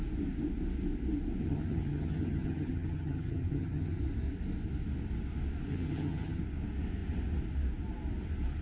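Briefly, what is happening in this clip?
Metro train running through a tunnel, heard from inside the carriage: a loud, steady low rumble of wheels on rails and running gear.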